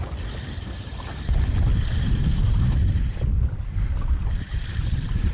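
Wind buffeting the microphone: a low, gusty rumble that jumps much louder about one and a half seconds in.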